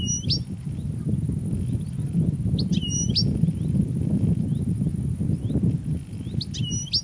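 European goldfinch calling: three short high calls about three seconds apart, with fainter chirps between them, over a steady low background rumble.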